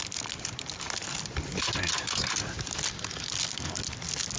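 Crinkling and crackling of plastic packaging as a bubble-mailer pouch insulator and the dehydrated-meal pouch inside it are handled and opened, in a run of sharp crackles that are loudest about two seconds in.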